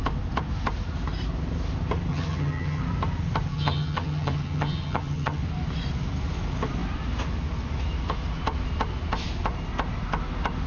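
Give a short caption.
Cleaver chopping meat and greens on a wooden chopping block: a run of sharp knocks at an uneven pace. Under it runs a loud, steady low rumble of street traffic.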